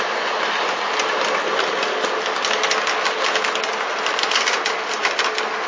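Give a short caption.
HO-scale brass model steam locomotive running on the layout.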